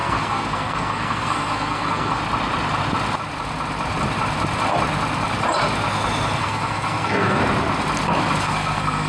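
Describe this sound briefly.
Heavy diesel engine idling steadily, with several sharp metallic clanks and knocks at intervals.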